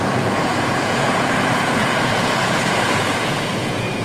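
Small waves washing onto a sandy beach: a steady surf hiss that swells a little and then eases, with some wind.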